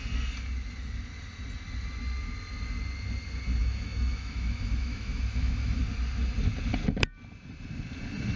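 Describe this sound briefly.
Yamaha motorcycle's engine running at freeway speed under heavy wind rumble on the microphone.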